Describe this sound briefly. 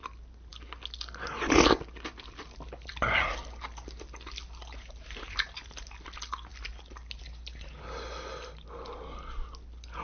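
A person eating: chewing and crunching bites, with many small clicks and smacks.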